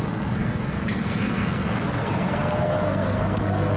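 A steady low motor hum running at constant speed, with a deeper note growing stronger about three seconds in.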